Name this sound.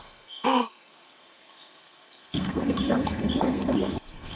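watering can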